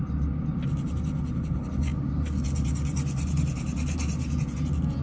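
Hand nail file rasping in repeated back-and-forth strokes across a fingernail, shortening a cracked natural nail. Under it runs the steady low hum of a nail dust collector's fan.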